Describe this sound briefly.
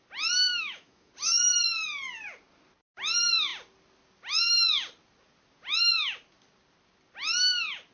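Twelve-day-old British Shorthair kittens meowing.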